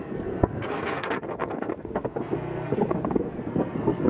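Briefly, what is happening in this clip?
Wind buffeting the microphone over the steady drone of a small vehicle engine while riding along a road.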